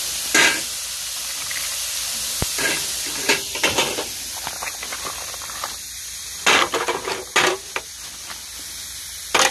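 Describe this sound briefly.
Steady sizzling hiss of food cooking on a hot griddle, broken by sharp clacks and knocks of utensils and oyster shells being handled and dropped into a steamer pot.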